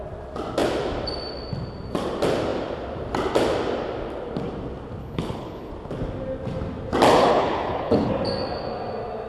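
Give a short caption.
Squash rally.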